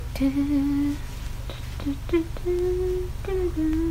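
A young woman humming a tune softly with her mouth closed: a string of held notes that step up and down in pitch, the longest lasting most of a second.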